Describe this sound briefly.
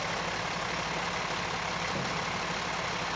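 Diesel engine of a heavy tow truck idling steadily, changing abruptly a few times.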